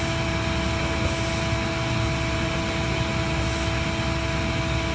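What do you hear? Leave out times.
A bee vacuum's motor runs steadily with a constant whine, sucking a honey bee swarm through a hose into a screened box.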